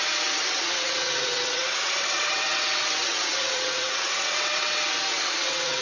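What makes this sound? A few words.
angle grinder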